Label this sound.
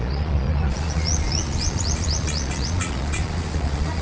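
bird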